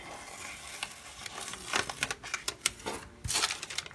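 Paper rustling and crinkling as a sticker is peeled off a sticker-book page and the book's thin translucent interleaf sheet is handled, with scattered small crackles.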